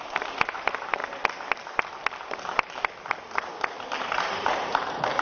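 Audience applauding, with clapping in a steady rhythm of about four claps a second over a wash of general applause that fades near the end.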